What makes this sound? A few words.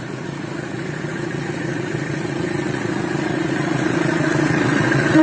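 train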